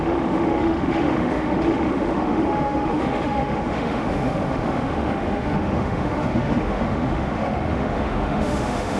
Av. Louis Aragon, Villejuif, France - Tube
Waiting in the tube
France métropolitaine, France